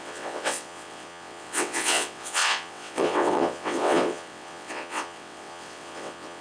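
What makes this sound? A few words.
cordless drill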